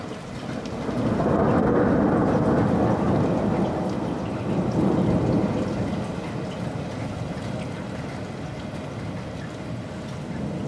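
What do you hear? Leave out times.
Distant thunder rolling.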